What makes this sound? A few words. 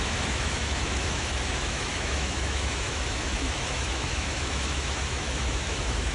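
rain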